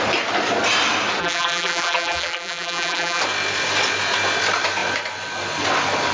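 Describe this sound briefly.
Automatic switch assembly line running: a steady mechanical clatter with many short clicks from its working stations.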